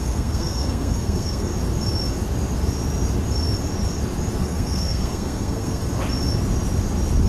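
Crickets chirping: short high-pitched chirps repeating about every second and a half over a steady high insect trill. A low wind rumble on the microphone runs underneath.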